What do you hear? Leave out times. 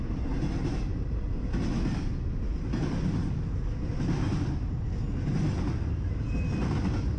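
Double-stack intermodal freight train's loaded well cars rolling past close by: a loud, continuous steel-wheel rumble with wheel clacks in a steady, regular rhythm.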